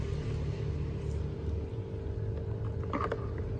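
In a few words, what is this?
fish net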